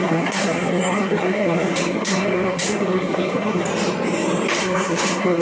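Several light, sharp clicks and taps of kitchen utensils against steel cookware, spread out over a steady low background hum.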